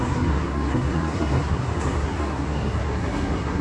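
Steady city street traffic noise from cars on a multi-lane road, mostly a low rumble with no distinct events.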